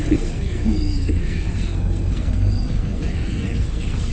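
Open-air field ambience: a steady low rumble with a faint, short, high bird chirp three times, about a second and a half apart.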